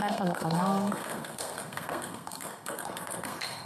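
Table tennis balls clicking off bats and the table in quick, irregular succession during practice rallies, after a brief voice in the first second.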